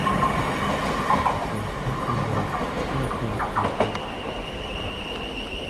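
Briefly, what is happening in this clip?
Class 700 electric multiple unit running through at speed close by: a dense rumble with a steady high whine and sharp clacks from the wheels over rail joints.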